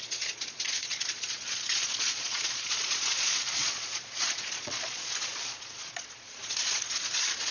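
Dry fallen leaves crunching and rustling in a dense, irregular crackle as dogs' paws and footsteps move through the leaf litter.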